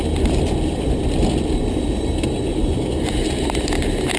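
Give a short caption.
Cabin noise inside a moving Toyota Land Cruiser: a steady, loud, low engine and road rumble while driving.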